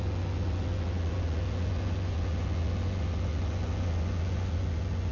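Cessna 172RG Cutlass's four-cylinder Lycoming O-360 engine and propeller in cruise flight, a loud, steady low drone heard from inside the cabin.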